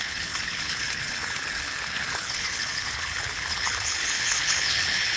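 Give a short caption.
Homemade centrifugal water pump driven by a 775 DC motor, running with a high motor whine.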